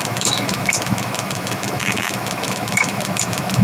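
Several faint, scattered clicks of a computer mouse against near silence.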